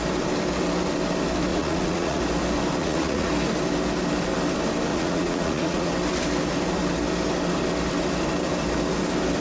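Steady background hum with an even hiss, holding level throughout with no distinct events.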